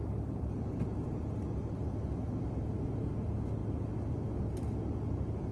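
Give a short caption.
Steady cabin noise of a Bombardier CRJ-700 climbing out after takeoff: its rear-mounted GE CF34 turbofans and the airflow, heard from inside the cabin as an even, loud rumble with a steady low hum.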